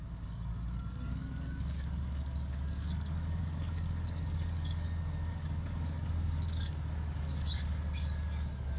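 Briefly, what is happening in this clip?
Komatsu D53A crawler bulldozer's diesel engine running with a steady low drone as the dozer moves over dirt, its steel tracks giving a wavering high-pitched squeal and some clanks.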